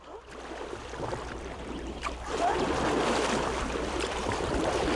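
Water rushing and splashing around a canoe being paddled on a fast-flowing river, getting louder about two and a half seconds in.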